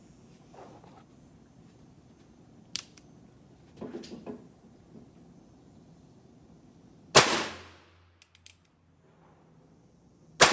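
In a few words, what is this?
revolver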